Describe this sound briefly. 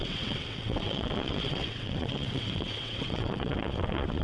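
Wind buffeting the microphone aboard a sailing yacht under way, a steady low rumble with irregular gusts, over the wash of water along the hull.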